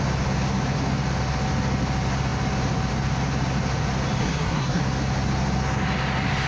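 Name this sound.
boat engine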